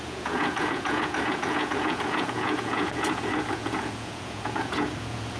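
Rapid small clicks and rattles from the worm-gear locking mechanism inside a wooden puzzle box as it is swirled clockwise upside down: a swinging weight drives the worm gear that draws the locking levers in to unlock it. About five or six clicks a second, stopping about four seconds in, with a few more soon after.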